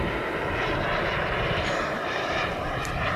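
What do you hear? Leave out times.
Radio-controlled F-4 Phantom model jet's engine running steadily as the jet flies at a distance: a rushing jet noise with faint steady tones, over a low rumble.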